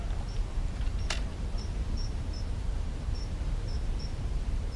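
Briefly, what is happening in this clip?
Lakeside ambience.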